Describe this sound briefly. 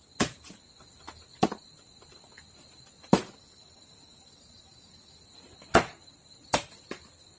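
A machete blade chopping into the bark of a bendo tree trunk to open cuts for tapping its sap.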